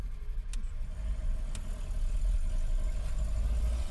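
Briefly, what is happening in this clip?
Datsun Bluebird 510's four-cylinder engine running under way over a heavy low rumble, its pitch rising as it pulls through the revs.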